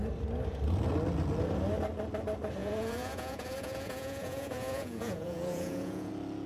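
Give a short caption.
Drag race cars, a nostalgia altered roadster and a hatchback, launching and running at full throttle down the quarter-mile strip. The engine pitch climbs and drops back at each gear change.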